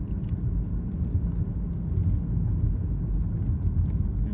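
Steady low rumble of car road noise heard from inside the cabin of a moving car.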